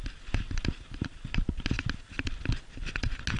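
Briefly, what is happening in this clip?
Mountain bike riding down a rough grassy singletrack: a fast run of rattles and knocks from the bike and tyres over bumps.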